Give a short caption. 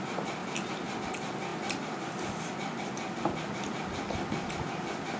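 Eating sounds of two people eating rice and curry by hand from steel plates: chewing and small clicks of fingers working rice on the plates.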